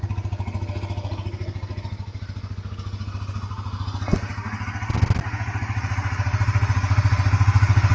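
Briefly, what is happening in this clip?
2011 Honda CBR 150R's fuel-injected single-cylinder four-stroke engine idling steadily. It grows louder and softer as the microphone passes close to the exhaust muffler and away again.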